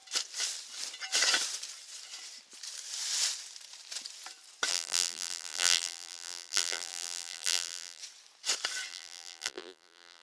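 A shovel digging into gravelly sand: irregular scraping, crunching strokes about once a second as the blade bites in and the sand and pebbles are thrown aside.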